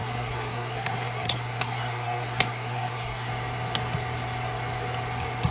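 A few light, scattered clicks and taps as a replacement bayonet mount is lined up and seated on the back of a Nikon 18-55 mm lens by hand, over a steady low hum.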